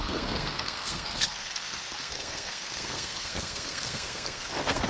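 Shallow river water rushing steadily over and around rocks, with a couple of brief knocks, one about one and a half seconds in and one near the end.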